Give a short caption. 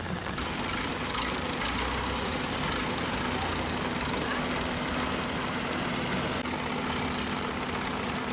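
Longtail boat engine idling steadily, over a constant hiss.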